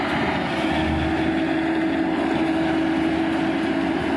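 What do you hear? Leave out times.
Kubota DC-35 rice combine harvester at work, its diesel engine and cutting and threshing machinery running steadily under load as it harvests rice. The pitch of the running wavers slightly.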